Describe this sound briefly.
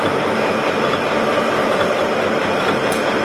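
Gear-hobbing machine running steadily while milling gear teeth: a continuous mechanical whir with several steady tones in it.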